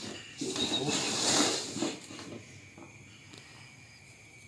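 Rustling and hissing from a bellows air pump and its plastic hose being handled and worked, strongest in the first couple of seconds, then fading to faint handling noise.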